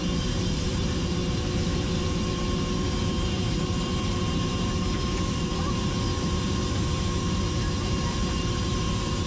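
Helicopter in flight: a loud, steady drone of turbine engine and rotors, with a few constant whining tones over it.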